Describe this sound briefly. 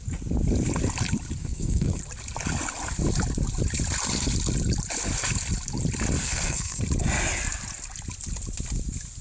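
Water buffalo sloshing and splashing in muddy water as it heaves itself up to stand.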